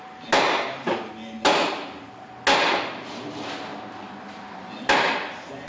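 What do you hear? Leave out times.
Sledgehammer blows on the bare metal front end of a stripped Ford Escort.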